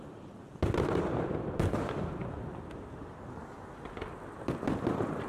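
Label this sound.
fireworks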